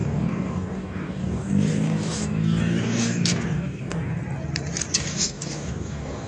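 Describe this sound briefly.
A motor vehicle engine running nearby.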